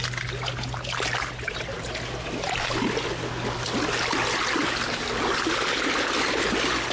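Shallow water splashing and lapping as a pike is handled in it, with small irregular splashes and knocks, busier from about two and a half seconds in, over a steady low hum.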